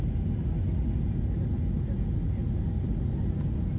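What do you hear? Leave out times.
Steady low rumble of engine and airflow noise inside a Boeing 737-800 cabin during final approach.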